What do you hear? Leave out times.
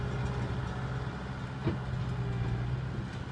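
Kubota M6040 SU tractor's diesel engine running steadily under load as it pulls a disc plough through dry ground.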